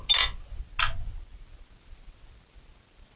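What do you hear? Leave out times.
A few short, sharp clicks and clacks of small hand tools and the console's plastic parts being handled.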